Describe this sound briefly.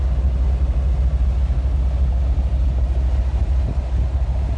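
37-foot Topaz yacht running under way: a steady, deep engine drone with wind rushing over the microphone.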